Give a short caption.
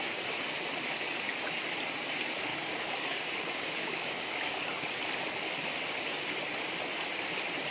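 Steady, even rush of water: a constant hiss that neither breaks nor changes.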